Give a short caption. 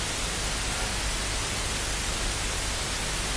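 Steady hiss like static, with a low hum beneath it and no other sound.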